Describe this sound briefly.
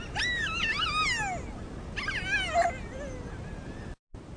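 Coyotes howling and yipping.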